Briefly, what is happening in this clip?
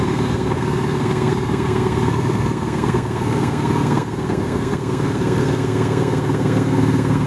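Ingersoll Rand 10 hp reciprocating air compressor running: the electric motor drives the finned piston pump through a belt, giving a steady, even hum.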